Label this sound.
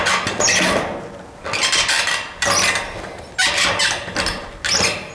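tin snips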